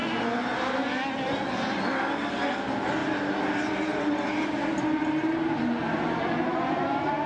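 Several autocross buggy engines racing on a dirt track at once, overlapping, their pitch rising and falling as they accelerate and change gear.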